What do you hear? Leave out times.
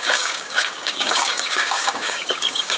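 Paddy rice roasting in a hot pan, crackling and popping irregularly.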